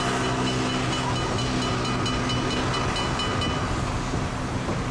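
Level-crossing warning bell ringing in quick, even strokes and stopping about four seconds in, while an electric tram rolls across the crossing with a steady low hum.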